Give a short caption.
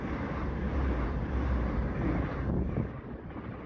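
Great Western Railway Intercity Express Train running through the station at speed.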